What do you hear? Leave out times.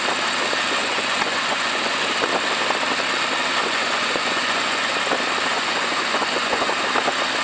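A motorcycle engine running at a steady cruising speed under a constant rush of wind over the microphone.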